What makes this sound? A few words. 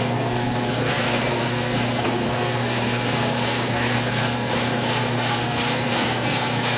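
coffee roaster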